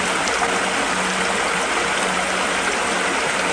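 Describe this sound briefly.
Shallow creek flowing over rocks and riffles, a steady, even rush of water.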